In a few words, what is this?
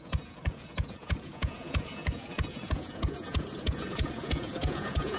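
stationary engine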